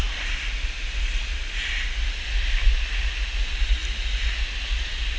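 Wind buffeting the camera's microphone with an uneven low rumble, over a steady hiss of outdoor noise.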